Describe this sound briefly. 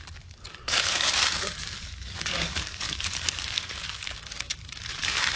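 Dry fallen oak leaves crackling and rustling as a hand pushes a small toy truck through them.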